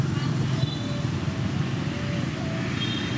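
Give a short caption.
A steady low motor drone.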